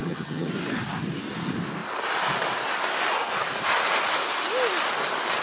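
Wind rushing over the microphone and skis sliding and scraping over hard-packed snow, the hiss swelling and fading from about two seconds in.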